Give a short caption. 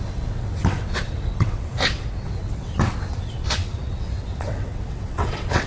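A basketball hitting the hoop and bouncing on an asphalt court: a string of about eight sharp, irregular thuds.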